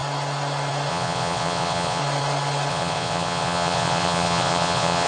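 Electric orbital sander running steadily at full speed: a motor hum under a broad rush of air, slowly growing a little louder, with a higher steady tone joining near the end. Its sound is being checked after a drop test, since unusual changes in tone and pitch would point to damage or an operational problem in the tool.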